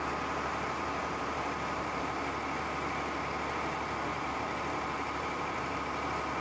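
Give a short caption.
Sonalika DI-50 tractor's diesel engine running steadily while driving a mobile rice mill, with a steady whine from the machinery.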